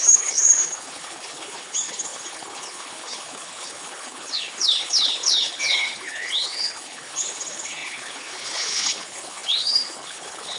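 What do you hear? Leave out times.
Asian glossy starling (cucak keling) calling.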